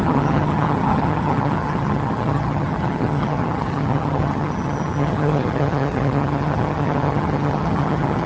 Pl. Sainte-Begge, Andenne, Belgique - Behind the church ambience
Workers leaving the church, echo from dogs barking, a woman passing by, a few cars.
Tech Note : Sony PCM-D100 internal microphones, wide position.